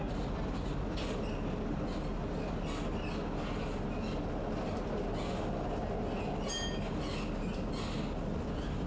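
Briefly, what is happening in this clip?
Inside a running Brussels PCC-type tram (car 7819): a steady rumble of motors and wheels on the rails, with irregular clacks over the track.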